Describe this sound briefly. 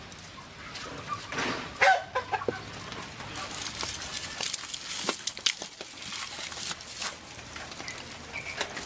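Wood fire crackling with many small pops and clicks, while a chicken clucks now and then.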